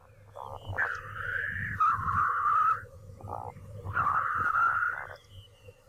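Repeated animal calls: three drawn-out calls of about a second each, with short rapid pulsed notes between them, over a low steady hum.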